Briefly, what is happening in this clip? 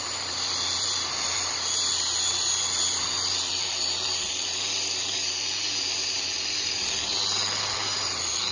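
Angle grinder running with a wire cup brush, the wire bristles scrubbing forge scale off a hand-forged steel spoon. The motor's pitch wavers as the brush bears on the metal.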